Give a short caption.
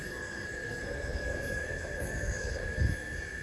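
Night-time bush ambience: insects and crickets chirring steadily.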